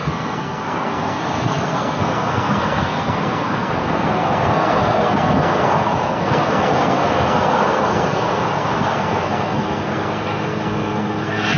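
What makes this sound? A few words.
grapple truck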